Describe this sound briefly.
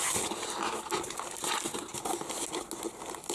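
Hands opening a taped cardboard mailer: the packing tape and cardboard crinkle and tear, with many irregular sharp snaps and crackles.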